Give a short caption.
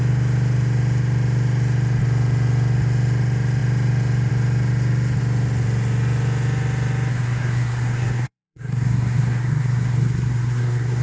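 Ford 428 Cobra Jet big-block V8 running steadily above idle on an engine run stand during its break-in run, exhausting through headers and short mufflers.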